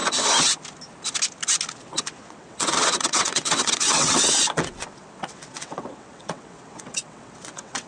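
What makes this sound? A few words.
welder, drill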